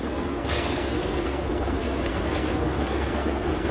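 Spice masala with fried brinjal pieces sizzling and simmering in a steel kadhai as it cooks down with a little added water, over a steady low hum. A brief louder hiss comes about three-quarters of a second in.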